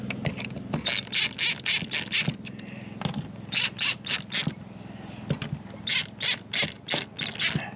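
Cordless drill driving the screws of a plastic RV shore-power inlet in short trigger pulses: three runs of quick, high-pitched bursts.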